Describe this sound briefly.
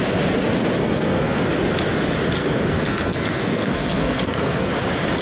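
Steady noise of surf breaking and washing on a pebble beach, with scattered sharp clicks through it.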